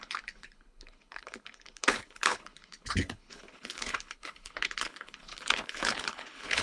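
Plastic parts bags in an RC buggy kit box crinkling and rustling as hands dig through them, with irregular crackles and a couple of sharper clicks around two and three seconds in.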